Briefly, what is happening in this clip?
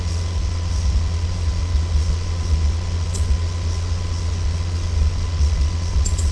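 A few faint, widely spaced computer mouse clicks over a steady low hum.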